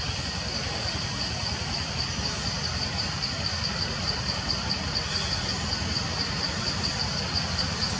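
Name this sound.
insects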